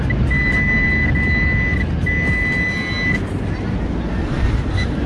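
Handheld pinpointer probe giving a steady high-pitched tone as it is held in a wet sand hole over a buried coin (a 20p piece). The tone breaks off briefly twice and stops a little under three and a half seconds in.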